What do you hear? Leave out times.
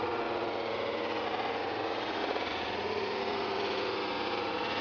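MotoGP racing motorcycles' four-stroke engines running at high revs as two bikes race past, several engine notes sliding in pitch.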